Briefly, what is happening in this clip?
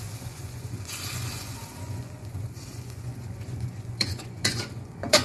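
Sauce sizzling in a steel wok while a metal spatula stirs it, with sharp scrapes and taps of the spatula against the wok.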